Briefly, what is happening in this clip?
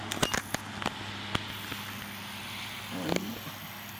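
A steady low mechanical hum over outdoor background noise.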